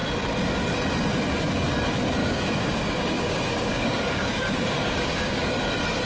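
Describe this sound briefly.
Empty steel coal gondolas of a long freight train rolling past at steady speed. A loud, continuous rumble and clatter of wheels on the rails, with a steady high-pitched squeal from the wheels over it.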